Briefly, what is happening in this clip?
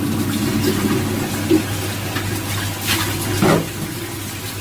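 Steady low rushing noise of a pot of meat and carrots cooking over a gas burner.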